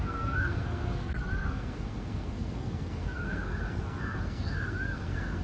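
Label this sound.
birds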